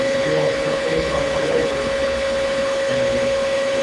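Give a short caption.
Steady whir of an electric blower with a constant hum, with faint voices murmuring underneath.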